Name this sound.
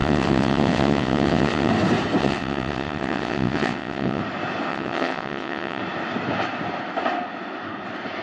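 freight train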